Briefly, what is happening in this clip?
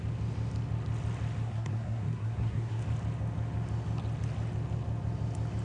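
Low, steady throb of a large bulk carrier's engines heard across open water, an even hum with a fast regular pulse and faint higher machine tones above it.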